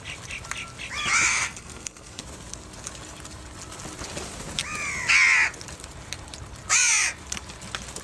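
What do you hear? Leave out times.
A flock of house crows cawing as they feed together: loud, harsh caws at irregular intervals, about a dozen in all, with fainter calls from other crows in between.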